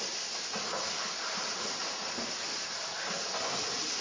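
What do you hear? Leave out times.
A steady high hiss of background noise.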